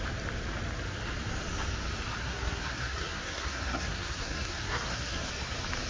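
Steady low rumble of wind on the microphone outdoors, with a faint background hum and a few scattered faint ticks.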